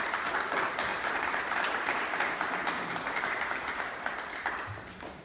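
A small audience applauding, a dense patter of handclaps that starts abruptly, holds for about five seconds and dies away near the end.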